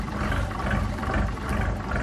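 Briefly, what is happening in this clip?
The AEC AH-690 six-cylinder diesel of a 1957 Brill CD-52 bus idling through a straight pipe with the muffler removed: a steady, loud, low exhaust with an even pulsing beat.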